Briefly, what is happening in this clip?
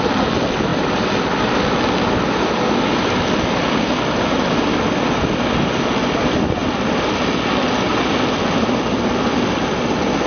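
Scale-model Sea King helicopter running on the ground with its rotors turning.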